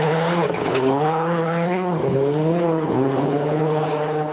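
Rally car engine at high revs as the car passes on a gravel stage. The engine note dips sharply and climbs back a few times.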